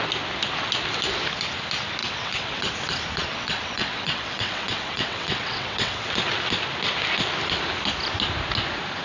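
Steady hammering of a tent stake into the ground: a regular series of sharp knocks, about three a second, that stops about eight and a half seconds in.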